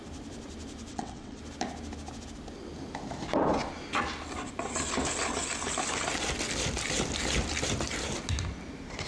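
Flour tipped from a plastic measuring jug into a bowl, with two loud knocks about three and a half seconds in, then a wire whisk beating the flour into a wet dough batter in the bowl for about three seconds, a fast scratchy rattling that stops near the end.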